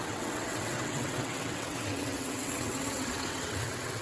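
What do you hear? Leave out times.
O-gauge model trains running steadily on the layout's track: a continuous rolling noise of wheels on rail and electric motors.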